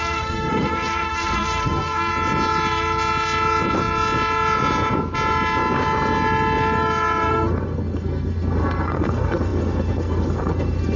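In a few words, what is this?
freight train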